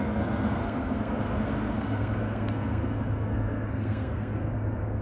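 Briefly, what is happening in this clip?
Boat motor running steadily with a low, even hum.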